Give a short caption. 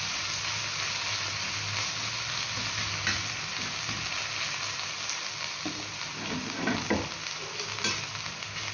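Chopped onion, carrot, green chilli and beans sizzling in oil and ghee on a hot tawa as they are stirred. Now and then the stirring utensil clicks against the pan.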